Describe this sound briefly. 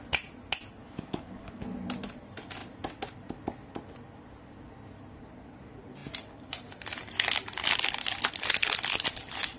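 Cadbury 5 Star 3D chocolate bar wrapper crinkling and being torn open by hand.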